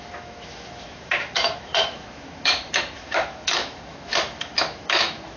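Metal wrench clicking on a motorcycle's rear chain-adjuster bolt as the bolt is turned to move the rear wheel back and take up chain slack. About a dozen sharp metallic clicks, roughly three a second, begin about a second in and stop near the end.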